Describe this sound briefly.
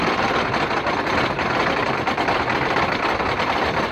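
Thunderhead wooden roller coaster's chain lift hauling the train up the lift hill: a steady, rapid mechanical clatter of chain and clicking that keeps an even pace throughout.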